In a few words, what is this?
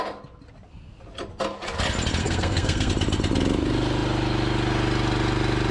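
generator engine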